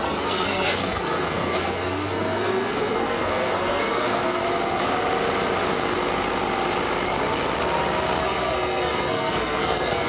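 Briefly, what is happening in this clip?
Orion V (05.501) city transit bus running under way.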